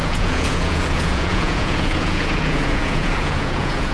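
Street noise at a city intersection: a steady low rumble of traffic, with wind blowing on the microphone.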